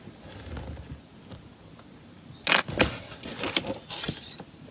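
Small plastic Lego pieces clattering in a plastic bin: a sharp click just past halfway, then a short rattle of smaller clicks.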